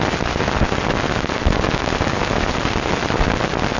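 Old-film crackle effect: a steady hiss dotted with irregular clicks and pops, starting a fraction of a second in after a moment of silence.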